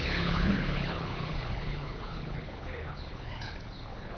Zhongshan Rd., Dalin Township - Walking in the street
Walking in the traditional market area, lunar New Year, traffic sound, vendors peddling
Binaural recordings, Sony PCM D100+ Soundman OKM II